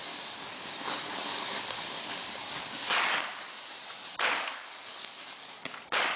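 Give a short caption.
Ground fountain firework hissing steadily as it sprays sparks, growing louder shortly before the spray ends.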